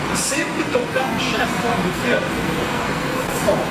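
Men talking in Portuguese, over steady background noise.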